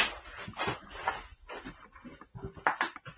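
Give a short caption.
A person clambering down over rock, breathing hard, with clothing and boots scraping and knocking on the stone in short irregular bursts.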